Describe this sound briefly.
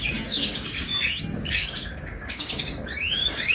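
A flock of European goldfinches (Major race) chirping and twittering, many calls overlapping, with brief lulls now and then.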